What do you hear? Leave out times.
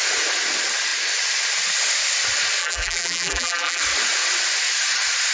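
Antonov An-124's Progress D-18T turbofan engines running at taxi power as a steady rushing hiss.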